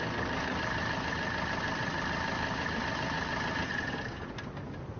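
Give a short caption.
Fiat Grande Punto's engine running steadily as the car pulls over and stops.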